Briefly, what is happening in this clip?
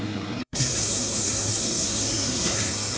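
LiAZ-5292.67 city bus running on compressed natural gas, heard from inside the cabin as a steady engine hum under a broad hiss.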